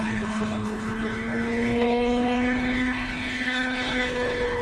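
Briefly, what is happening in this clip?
RC model airplane's motor droning as it flies overhead.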